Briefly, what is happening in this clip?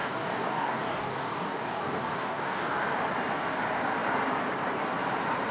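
Steady road traffic noise that swells and eases slowly as vehicles pass.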